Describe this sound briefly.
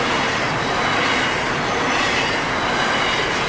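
Container wagons of a long freight train rolling past: the steady noise of steel wheels on rail, with faint high ringing tones over it.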